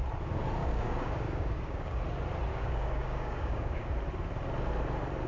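Honda Vario 125 scooter ridden at low speed, its engine running with a steady low rumble on the microphone.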